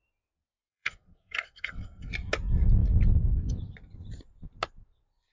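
A scatter of sharp clicks and ticks, with a low rumble that swells and fades in the middle.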